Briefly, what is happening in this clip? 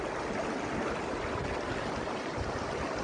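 Shallow stream flowing, a steady rushing babble of water.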